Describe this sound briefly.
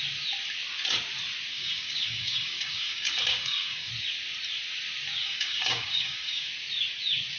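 Hand pop-rivet gun squeezed on the stainless steel end cap of a motorcycle racing muffler.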